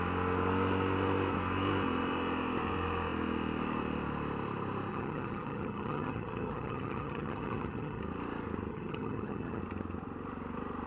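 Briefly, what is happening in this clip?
Motorcycle engine under way at speed.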